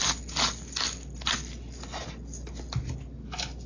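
Hand-held pepper mill being twisted, grinding black peppercorns in a quick series of short grinding strokes, about three a second, that thin out after about a second and a half. A soft knock about two and a half seconds in.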